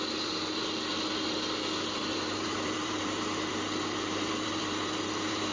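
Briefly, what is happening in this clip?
Cafemasy electric hot-air coffee roaster running steadily with a constant hum, its fan blowing and green coffee beans rattling as they tumble in the glass roasting chamber.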